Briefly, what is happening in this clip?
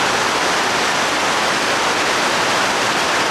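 Rain falling steadily, a loud even hiss with no breaks.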